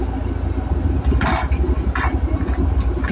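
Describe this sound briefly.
Crispy fried pork cheek crunching and crackling as it is eaten by hand.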